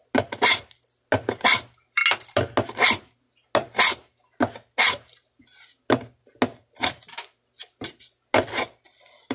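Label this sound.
woodworking hand tool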